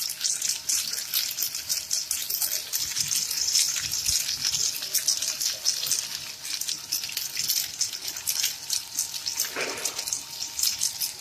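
Kurkure-type corn snack extruder running: a steady, loud hissing rush dotted with fine crackles as the corn strands are pushed out of the die head, with a faint machine hum underneath.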